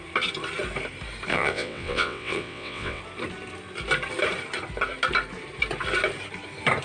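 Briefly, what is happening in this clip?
A ladle stirring and scraping mutton masala in a metal pot, with irregular scrapes and knocks against the pot's side, over the low sizzle of the onions, tomatoes and meat frying.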